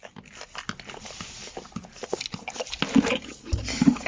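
Close-up sounds of a horse: scattered clicks and rustling, with two short low-pitched sounds a little after three seconds and at about four seconds.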